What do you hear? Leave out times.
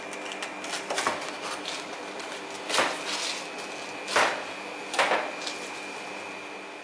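Knife cutting and trimming crisp grilled tortilla wraps on a cutting board: irregular knocks and crunches of the blade through the crust onto the board.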